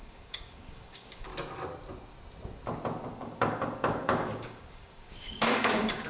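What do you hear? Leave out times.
Wrench loosening the brass pipe unions on an old three-handle tub and shower valve: irregular metal clanks, knocks and scraping.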